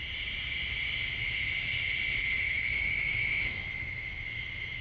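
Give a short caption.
Night chorus of insects trilling.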